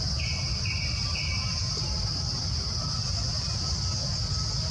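Steady high-pitched chorus of forest insects over a low rumble, with three short buzzy notes in quick succession about half a second in.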